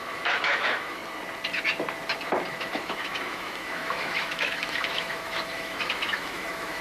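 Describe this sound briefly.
Dishes and kitchenware clinking and clattering in a kitchen sink.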